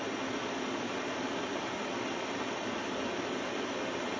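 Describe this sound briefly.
Handheld gas torch burning with a steady, even hiss, its flame held on a thin copper strip.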